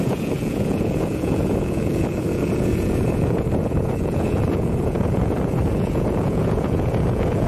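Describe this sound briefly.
Steady rumble and road noise of a moving vehicle, with wind on the microphone.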